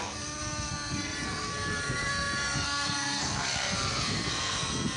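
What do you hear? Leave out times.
Radio-controlled helicopter flying, its high rotor and motor whine rising and falling in pitch.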